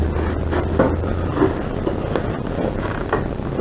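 Light clicks and rustling from handling the foam flying-saucer body as it is lifted off the quadcopter, over a steady hiss, with its motors stopped. A low hum fades out in the first second and a half.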